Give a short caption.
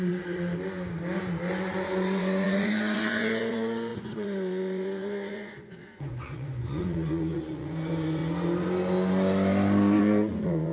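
Rally car engine revving hard through the gears: the pitch climbs, breaks at each gear change or lift, and climbs again several times.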